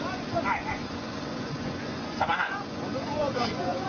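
Scattered voices of people talking, over a steady low mechanical hum like a running engine.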